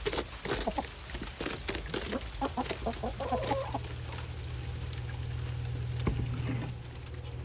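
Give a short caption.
Chickens clucking while pecking at a red cabbage.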